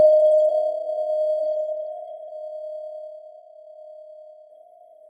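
Ringing tone of a struck object, a physically simulated deformation sound, dying away with a slow wavering until it fades out about four seconds in.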